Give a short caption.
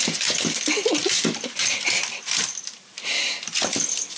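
Toy poodle's claws clicking on a hardwood floor as she walks and turns about, a quick irregular patter of ticks.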